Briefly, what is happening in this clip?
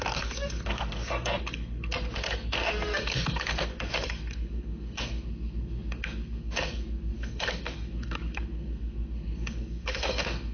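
Irregular small clicks and taps from a nail polish bottle and brush being handled while toenails are painted, over a steady low hum.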